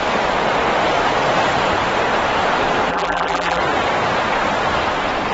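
Steady outdoor rushing noise of wind and sea, with no distinct engine tone, horn or other event standing out.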